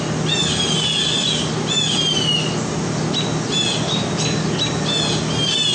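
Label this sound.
bird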